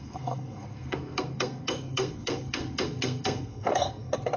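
Hammer tapping on metal on a forklift's kingpin assembly: about ten quick blows, roughly four a second, starting about a second in, then a short pause and a few more quick taps near the end.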